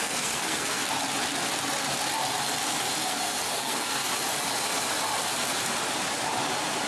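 Model train running steadily around its track: an even hum and rumble of the electric motor and wheels, set in the broad hiss of a large indoor atrium.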